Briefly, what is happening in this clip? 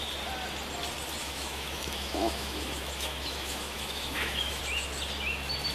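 Small birds chirping over a steady low outdoor background.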